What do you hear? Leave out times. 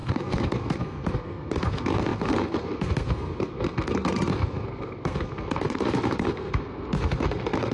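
Fireworks display firing a dense barrage: aerial shells bang in rapid, overlapping succession with crackling, with no pause between reports.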